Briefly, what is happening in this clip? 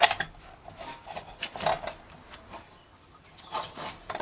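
Scattered metallic clicks and clinks, with some glass, as the tin frame, wire guard and glass globe of an old Dietz kerosene lantern are handled and taken apart.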